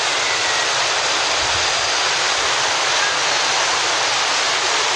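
Muddy floodwater rushing steadily down a rain-swollen concrete canal in a dense, unbroken roar of churning water.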